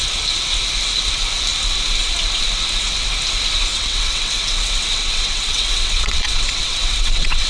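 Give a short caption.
Steady outdoor ambience: an even hiss with a constant high-pitched drone.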